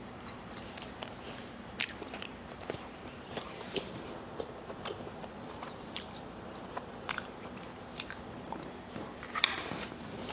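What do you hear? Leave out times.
A person chewing and biting bacon cheese fries, with scattered short sharp clicks and small crunches from the mouth and a faint steady hum underneath.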